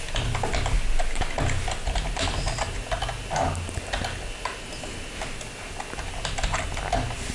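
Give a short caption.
Typing on a computer keyboard: irregular runs of key clicks with short pauses, as code is entered.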